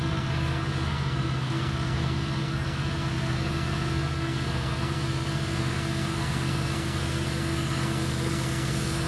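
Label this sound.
diesel locomotive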